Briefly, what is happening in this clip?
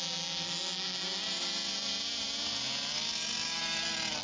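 Several 1/5-scale RC cars' small two-stroke petrol engines running together, first idling.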